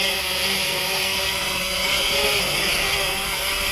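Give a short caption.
FIMI X8 SE quadcopter's motors and propellers buzzing steadily as it hovers and drifts low over the rooftops, the pitch wavering slightly as the motors adjust.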